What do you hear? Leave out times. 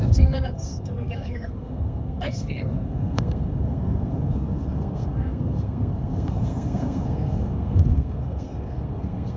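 Steady road and engine noise inside a moving car's cabin at highway speed, with a few louder thumps.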